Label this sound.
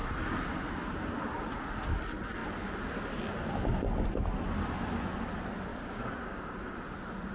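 road traffic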